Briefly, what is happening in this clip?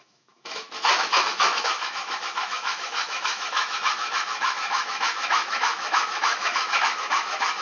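Hacksaw cutting through an aluminum shower-door bottom track held in a miter box, in quick back-and-forth rasping strokes.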